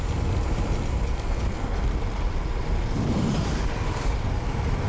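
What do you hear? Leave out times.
Motorcycle riding noise: a steady, loud wind rush over the camera's microphone with the bike's engine running underneath.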